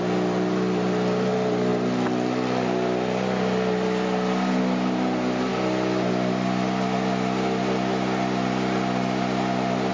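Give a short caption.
Kawasaki Ninja ZX-6R's 636 cc inline-four idling steadily through an aftermarket M4 slip-on exhaust, just after being started.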